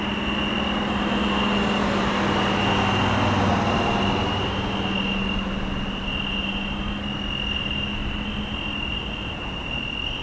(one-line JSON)
{"title": "Bikeway close to Vienna International Centre, Subway - Crickets in Vienna (excerpt, schuettelgrat)", "date": "2004-08-22 23:00:00", "description": "Crickets, traffic noise, bicycles, siren, recorded at night. Part of \"Grillen in Wien\" (\"Crickets in Vienna\")", "latitude": "48.23", "longitude": "16.41", "altitude": "159", "timezone": "Europe/Vienna"}